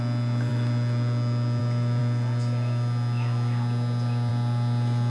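Electric hair clipper running with a steady, constant hum while oil is dripped into its blades to flush out trapped hair.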